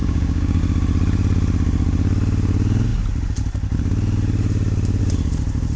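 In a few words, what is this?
motorcycle engine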